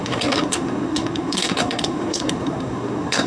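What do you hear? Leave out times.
Stanley stainless steel camp cook pot and its nesting plastic cups being handled.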